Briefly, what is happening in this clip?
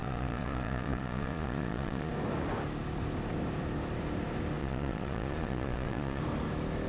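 KTM 690 Enduro R's single-cylinder engine running under way. Its revs rise in pitch several times as the bike accelerates, dropping back between rises.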